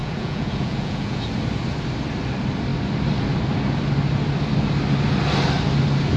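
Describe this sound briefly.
Steady road and engine noise heard inside a moving car's cabin.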